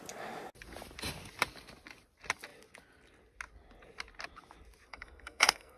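Close rustling of clothing and gear with scattered small clicks and knocks as a hunter shifts and handles his kit. The loudest knock comes near the end.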